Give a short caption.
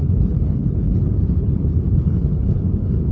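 Cabin noise inside an Airbus A320-214 jetliner: a loud, steady low rumble of its CFM56 jet engines and the airflow past the fuselage as the aircraft takes off.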